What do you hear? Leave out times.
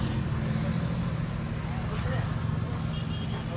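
A vehicle engine idling steadily with a low, even hum, with faint voices over it.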